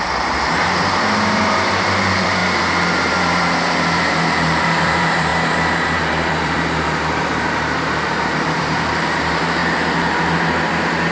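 First Great Western Class 166 'Networker Turbo' diesel multiple unit pulling away under power, its underfloor diesel engines running loud and steady. A thin high whine rises in pitch about half a second in.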